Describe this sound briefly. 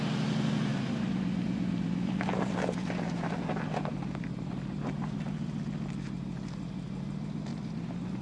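The 2016 Mercedes-Benz G 500's 4.0-litre biturbo V8 running at low revs as it crawls off-road, its pitch rising and falling slowly with the throttle.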